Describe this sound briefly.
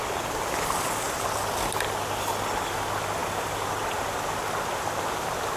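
Steady hiss of rain falling on pond water.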